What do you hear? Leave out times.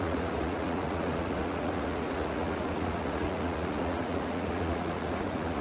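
Steady, even background hiss with no distinct events.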